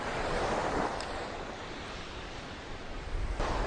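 Surf washing onto a sandy beach: a steady rush that swells about a second in and eases off, with some wind rumble on the microphone.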